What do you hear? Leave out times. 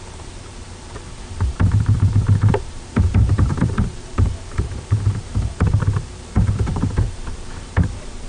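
Typing on a computer keyboard: bursts of rapid keystrokes, with several single sharper key strikes between them.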